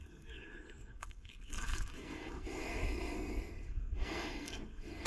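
Rustling and handling noise as a largemouth bass is unhooked and held up by the lip. Near the end comes a sharp click, then a splash as the fish is dropped back into the water: the loudest sound.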